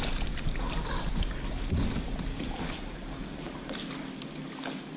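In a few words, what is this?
wind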